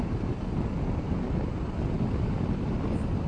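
Motorcycle under way: a steady low rumble of engine and wind noise over the bike-mounted camera.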